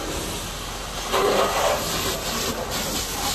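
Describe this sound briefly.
Firefighter's hose jetting water onto burning rubble.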